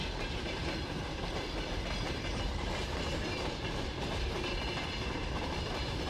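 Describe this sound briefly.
Freight train of covered hopper wagons rolling past, their steel wheels running over the rails, loud and steady.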